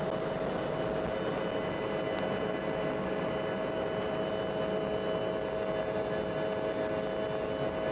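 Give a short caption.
Jet airliner's engines at takeoff power, heard inside the passenger cabin: a steady roar with a few steady whining tones as the plane finishes its takeoff roll, lifts off and climbs.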